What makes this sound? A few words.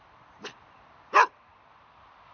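dog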